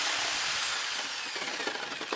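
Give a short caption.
Electric jigsaw running as its blade cuts around a plastic bucket near the base.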